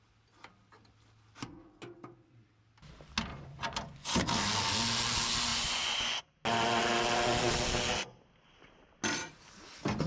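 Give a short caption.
Light metal clicks and taps of tools on the machine.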